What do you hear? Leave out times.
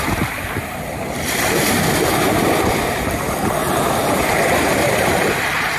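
Ocean surf: waves breaking and washing in.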